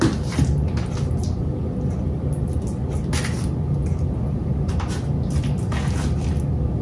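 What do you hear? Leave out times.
Metal spoon scooping a soft sandwich filling from a bowl and dabbing it onto bread slices: a few light clicks and scrapes of the spoon, over a steady low hum.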